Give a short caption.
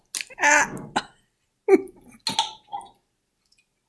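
A metal spoon knocking and clinking against a glass jelly jar.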